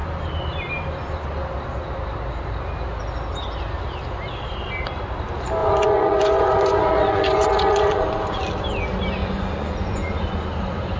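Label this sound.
train horn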